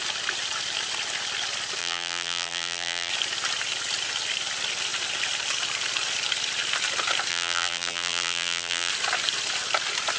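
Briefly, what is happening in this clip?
Water spraying and running through a Gold Fox trommel.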